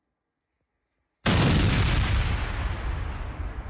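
Dead silence for about a second and a half, then a sudden, very loud explosion boom whose deep rumble slowly dies away.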